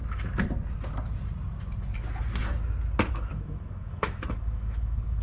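Scattered metal clinks and knocks as a transfer case is pushed up by hand and worked into place against a vehicle's transmission. The two sharpest knocks come about three seconds in and just over four seconds in, over a steady low hum.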